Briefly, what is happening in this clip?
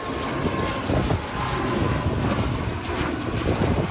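ATR 72 twin turboprop passing low overhead on landing approach: a steady propeller and engine drone with a thin whine that slowly drops in pitch as it goes by. Wind buffets the microphone throughout.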